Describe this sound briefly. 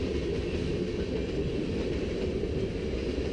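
Freight cars of a CN manifest train rolling past: a loud, steady rumble of steel wheels on rail that goes on without a break.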